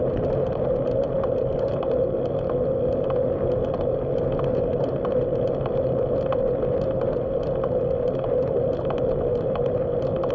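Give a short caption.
A bicycle rolling along a paved path, heard through a bike-mounted camera: a steady hum over running noise.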